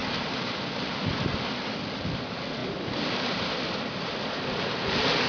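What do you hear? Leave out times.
Strong bora wind gusting: a steady rushing hiss of thrashing palm fronds.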